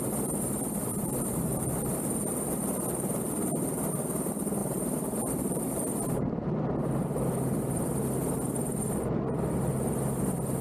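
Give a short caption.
Airbus H125 helicopter running on the ground close by, its Arriel turboshaft and turning rotor making a steady loud noise with a thin high turbine whine over it.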